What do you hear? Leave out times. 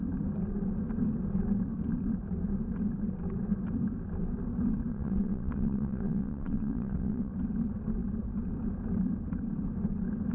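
Steady rumble of wind and road noise picked up by a bicycle-mounted Cycliq camera's microphone while riding, muffled and even throughout.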